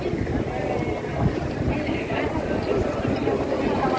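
Indistinct chatter of passers-by, no words made out, over a steady low rumble.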